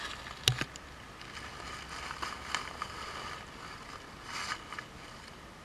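A plastic litter bag being handled and filled, with rustles and scattered clicks and one sharp knock about a second in, over a steady rush of brook water.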